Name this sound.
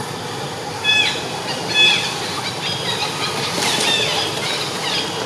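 animal call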